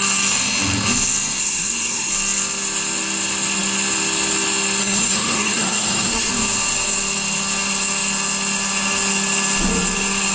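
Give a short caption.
Desktop CNC milling machine (model 7073) cutting aluminium with a small end mill under coolant: the spindle's steady high whine and the hiss of the cut, over a steady lower machine hum whose pitch dips and glides briefly a few times.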